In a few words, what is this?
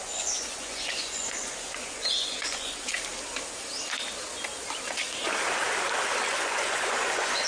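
river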